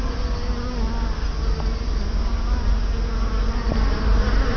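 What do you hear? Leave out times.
Several native black honeybees (Apis mellifera mellifera) buzzing in flight, their pitches wavering and overlapping as they come and go. They are bees out on winter cleansing flights.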